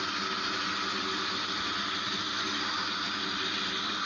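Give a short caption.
Wood lathe motor humming steadily as a wooden vase spins.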